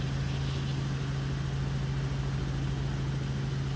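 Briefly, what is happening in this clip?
Helicopter engine and rotor drone heard from inside the cabin in flight.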